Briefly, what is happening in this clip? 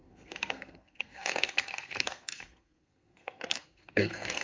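Plastic pouch crinkling as it is handled and opened, in several short bursts.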